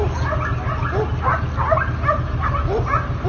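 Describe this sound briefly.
Dogs whining and yipping over and over in short, high calls, over a steady low rumble.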